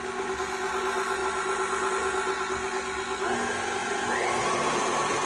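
KitchenAid tilt-head stand mixer running steadily, beating a cream cheese and pumpkin purée cheesecake batter in a glass bowl. Its pitch steps up and it gets a little louder about three seconds in.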